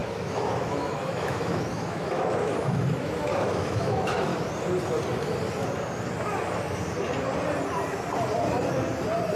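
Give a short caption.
Electric radio-controlled on-road cars racing around an indoor hall track: faint high motor whines rising and falling as they accelerate and brake, over the echoing noise of the hall, with a few sharp knocks.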